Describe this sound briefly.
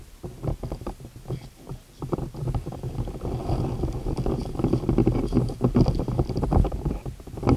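Muffled, continuous rubbing and knocking of a bow-mounted camera being carried through woodland, full of small irregular bumps.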